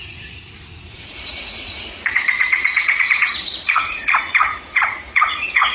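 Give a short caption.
Field recording of a yellow-billed cuckoo calling: three runs of rapid, knocking notes.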